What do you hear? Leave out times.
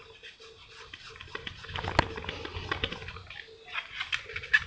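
Cotton cloth rubbing in quick, repeated strokes over a clear-coated plastic model car body as it is hand-polished.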